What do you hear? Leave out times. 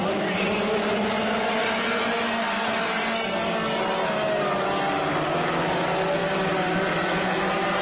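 A pack of WISSOTA Mod Four race cars' four-cylinder engines running hard together, a steady loud drone of several engines whose pitches rise and fall as the cars accelerate and lift.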